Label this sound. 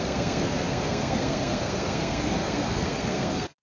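weir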